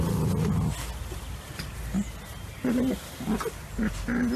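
Cavalier King Charles Spaniel puppies making a run of short, low whimpers and grunts in the second half.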